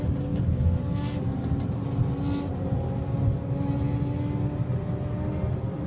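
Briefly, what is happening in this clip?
Car engine and road noise heard from inside the cabin at expressway speed.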